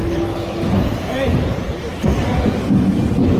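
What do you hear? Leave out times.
Electric 2WD RC buggies racing on an indoor carpet track, with motor whine and tyre noise under voices from the hall. Scattered short clicks and knocks run through it.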